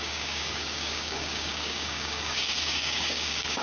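Grated beetroot masala with water added cooking in a steel kadai, a faint sizzle that grows a little louder about two and a half seconds in, with a couple of small clicks near the end.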